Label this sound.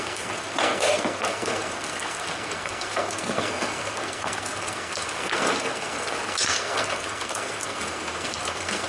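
dirt bike wheel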